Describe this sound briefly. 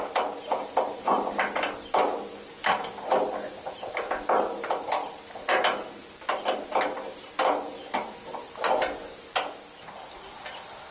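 Hand wrench working a rusted nut off the gas-tank clamp of a 1924 Fordson Model F tractor.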